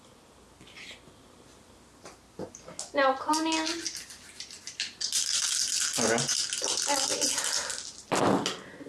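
Dice rattled in the hand for about three seconds, then thrown onto the gaming table with one sharp clatter about eight seconds in.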